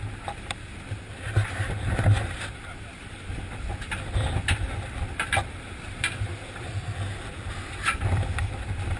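Steady low rumble of a sportfishing boat at sea with wind buffeting the microphone, broken by a few sharp knocks and clicks, the loudest about two and a half seconds in.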